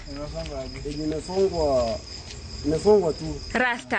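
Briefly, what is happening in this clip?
A steady high trill of crickets running on under men's voices talking and laughing in short bursts.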